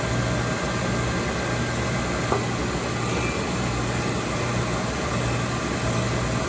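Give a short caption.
Surface grinder and its rotary phase converter running with a steady hum.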